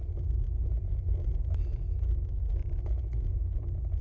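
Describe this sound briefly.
Steady low rumble of wind buffeting and road vibration on the microphone of a camera mounted on a road bike's handlebars as the bike rolls along tarmac.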